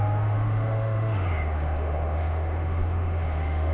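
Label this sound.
mechanical hum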